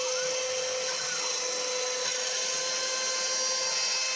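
Homemade CNC router running: a steady motor whine with a few short tones that rise and fall in pitch, the kind stepper motors make as they speed up and slow down.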